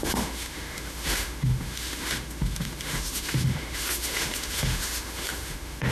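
Samosa dough being kneaded by hand in a metal bowl: faint, irregular soft pats and thuds, about one or two a second, with light rustling.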